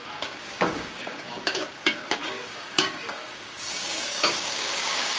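A metal spoon stirring in a cooking pot, knocking against its sides several times. A steady hiss starts up about four seconds in and keeps going.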